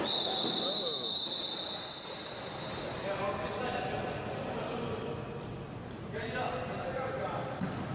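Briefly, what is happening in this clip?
A basketball bouncing on the wooden floor of a sports hall, with players calling and shouting across the court, the hall echoing.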